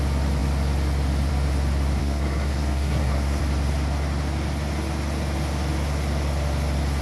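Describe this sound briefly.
Large sawmill band saw running steadily, a continuous machine drone.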